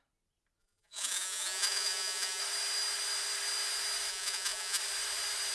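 Power drill with a twist bit spinning up about a second in, running at a steady high speed with a steady whine, and stopping suddenly near the end, drilling out the hole in a plastic soda bottle cap.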